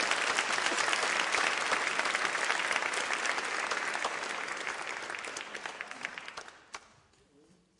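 Audience applauding. The clapping is dense and strong, then thins out and dies away about six and a half seconds in with a few last claps.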